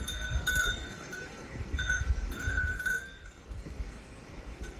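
A livestock bell on a walking flock of sheep ringing intermittently, in short clusters of clear, steady tones, over a low rumble that fades about three seconds in.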